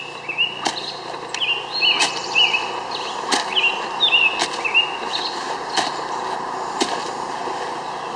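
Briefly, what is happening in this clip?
Lacrosse stick swishing through the grass and knocking against the ground and ball in sharp, irregular taps while scooping at a ball. A string of short, high, falling chirps repeats through most of it.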